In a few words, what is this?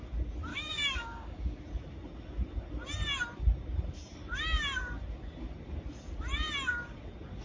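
cat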